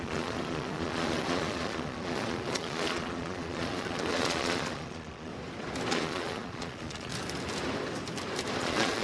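Storm winds of around 75 mph and driving heavy rain. The wind surges and eases in gusts every few seconds, buffeting the microphone, with scattered sharp ticks.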